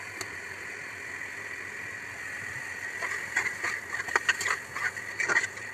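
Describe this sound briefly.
A metal spatula scrapes and knocks against an aluminium pan of simmering curry.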